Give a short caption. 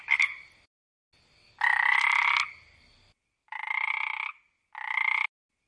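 An animal calling over and over.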